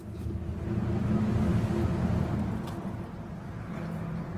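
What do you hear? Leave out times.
A Great Dane gnawing on something held between its paws: scattered scraping and sharp clicks.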